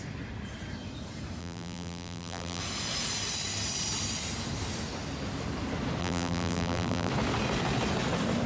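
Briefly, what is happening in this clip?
Double-stack intermodal freight train's container-laden well cars rolling past close by, a continuous rumble and rattle of wheels on rail.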